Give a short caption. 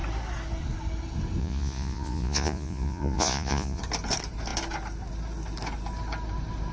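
JCB backhoe loader's diesel engine running under working load as the backhoe arm digs soil, with a steady whine over the engine drone.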